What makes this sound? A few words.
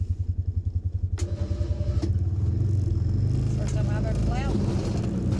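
UTV engine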